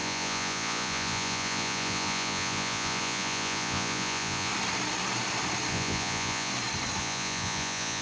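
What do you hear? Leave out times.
Vitamax VM 502 food processor's electric motor switched on and running with a steady high whine as cabbage is pushed down the feed tube onto the grater disc.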